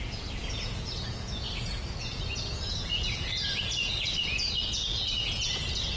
Veuvey-sur-Ouche, France - Bouhey forest
Passing through the Bouhey forest in Veuvey-Sur-Ouche, a clearing was full of birds shouts. This happy landscape made me think to put outside the recorder. Although the site is drowned by a significant wind, springtime atmosphere with Eurasian Blackcap and Common Chiffchaff is particularly pleasant. Regularly hornbeam branches clashes.